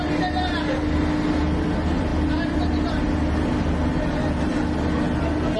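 Fishing boat's engine running steadily, with a constant hum and a regular low pulsing throb underneath, and faint voices in the background.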